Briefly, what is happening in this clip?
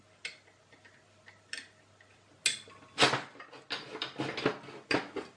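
Steel clamp halves and a hex key clinking and knocking against each other and a metal bench as a bolted two-part steel clamp is unbolted and taken apart. The sharp metal knocks are scattered and irregular.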